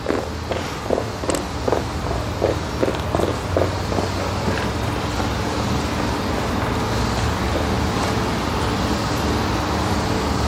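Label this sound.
footsteps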